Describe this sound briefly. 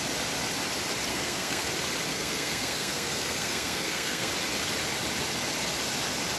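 Fast mountain stream rushing over boulders: a steady rush of white water.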